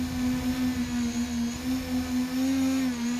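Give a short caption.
Small multirotor's electric motors and propellers humming steadily, heard from the camera on board.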